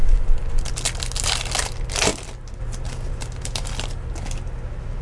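A foil trading-card pack being torn open and crinkled by hand: a run of sharp crinkling tears, the loudest about two seconds in, stopping a little after four seconds.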